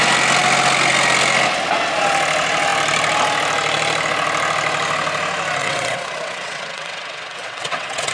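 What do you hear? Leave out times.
John Deere tractor's diesel engine working under load as it pushes soil with its front blade.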